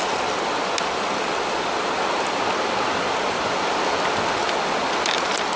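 Steady hiss of wind-driven snow and sleet falling over brush, with a few faint ticks, one about half a second in and two near the end.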